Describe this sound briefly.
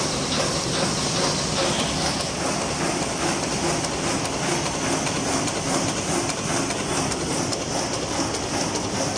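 A roll-to-sheet paper cutting machine running, its cross-cutter knife clacking in a fast, even rhythm at about 140 cuts a minute over the steady running noise of the rollers and drive.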